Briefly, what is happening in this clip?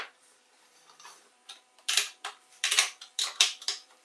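A few light clicks and knocks of metal fittings and a small tool being handled.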